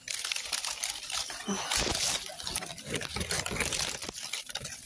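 Water sloshing and splashing, with dull low thumps mixed in, lasting about four and a half seconds before it stops near the end.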